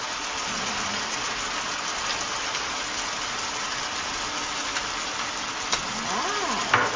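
Chicken adobo in soy-sauce liquid simmering and sizzling steadily in a frying pan. A few light clicks and a short wavering tone come near the end.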